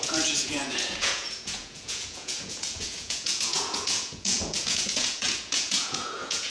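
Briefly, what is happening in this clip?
Rapid taps and clicks on a hardwood floor, with a few louder thumps, from a person doing jumping jacks and floor exercises while a dog walks across the floor.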